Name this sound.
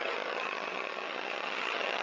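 engine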